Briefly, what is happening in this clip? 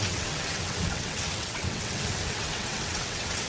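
Heavy rain and hail falling on a tiled patio: a dense, steady hiss with occasional sharper ticks.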